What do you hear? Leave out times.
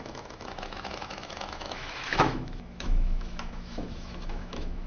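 Lacing a kayak's fabric skin onto the wooden cockpit coaming by hand: cord drawn through the fabric and pulled tight with a small wooden stick, giving irregular small taps, clicks and scrapes of wood and cord, with a few sharper clicks.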